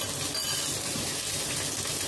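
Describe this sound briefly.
Bamboo shoots sizzling as they are sautéed in a stainless steel wok, with a spatula scraping and clicking against the pan as they are stirred.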